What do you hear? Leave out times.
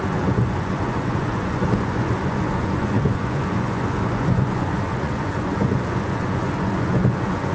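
A car driving at road speed, with a steady low drone of tyre and engine noise.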